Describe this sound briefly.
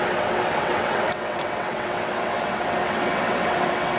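A set of electric locomotives running slowly along the track, a steady whirring hum with a held tone.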